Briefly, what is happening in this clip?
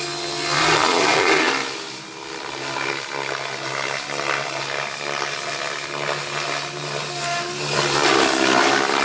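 Radio-controlled model aircraft flying over, its motor whining and sliding up and down in pitch as it manoeuvres.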